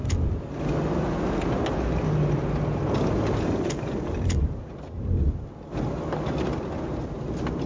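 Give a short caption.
Steady low rumble of a moving road vehicle, with scattered clicks and knocks.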